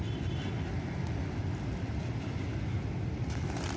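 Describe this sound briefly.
Steady low outdoor rumble of traffic and wind.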